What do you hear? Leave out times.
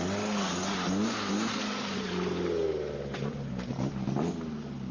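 Four-wheel-drive SUV engine revving hard again and again.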